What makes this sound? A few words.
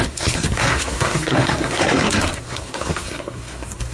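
paper bag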